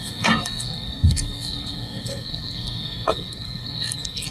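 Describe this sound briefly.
Liquid decanted from a glass beaker into a plastic bucket.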